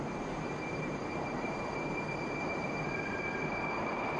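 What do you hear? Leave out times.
Moscow Metro train running at speed: loud, steady rumble and rail noise. Thin, high wheel squeals run through it.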